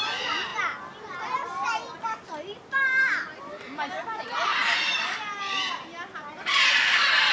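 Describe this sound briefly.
A crowd of young children chattering and calling out over one another.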